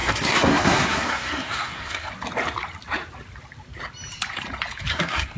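Pool water splashing and lapping as golden retrievers paddle through it, loudest in the first second or so, then softer, irregular splashes.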